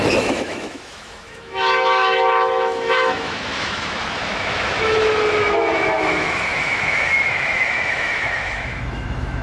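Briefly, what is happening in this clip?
Amtrak passenger trains passing close by: diesel locomotive engine rumble and wheels rolling and clacking over the rails. Several-note locomotive air horn chords sound repeatedly.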